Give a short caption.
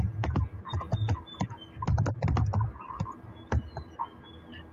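Typing on a computer keyboard: uneven bursts of key clicks with short pauses between them.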